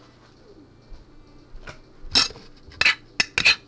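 Kitchen clatter of dishes and utensils being handled: quiet at first, then from about halfway a series of sharp clinks and knocks.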